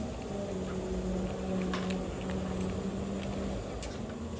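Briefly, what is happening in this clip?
Hot oil sizzling in a frying pan as seasoning is sprinkled in, with a few sharp pops and clicks, over a steady low hum.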